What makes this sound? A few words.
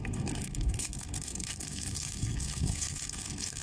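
packaging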